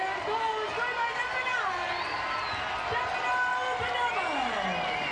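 Soccer crowd cheering a goal, with several voices holding long shouts that slide up and down in pitch over one another.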